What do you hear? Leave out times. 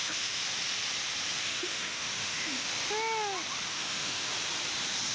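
Waterfall rushing, a loud, steady roar of falling water.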